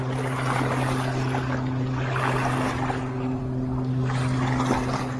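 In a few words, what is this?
waves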